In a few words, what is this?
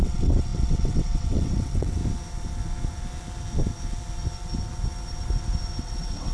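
drone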